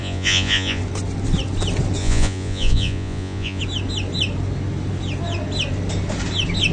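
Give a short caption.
White bantam chickens giving short rapid clucking calls over and over.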